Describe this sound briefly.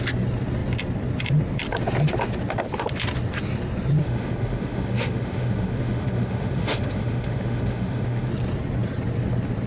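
Beads clicking lightly and irregularly as they are handled and threaded onto clear elastic cord.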